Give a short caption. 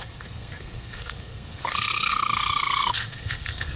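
Raccoons calling.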